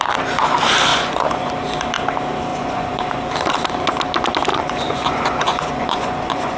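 Small screwdriver backing a tiny screw out of the quick coupler on a 1/50 scale Komatsu PC400 excavator model: irregular light clicks and scrapes in bunches, with a short scrape about half a second in.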